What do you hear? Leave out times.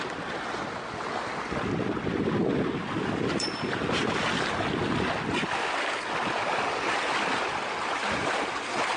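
Water rushing and splashing along the bow of a sailboat moving through the water as it pushes up its bow wave, with wind buffeting the microphone.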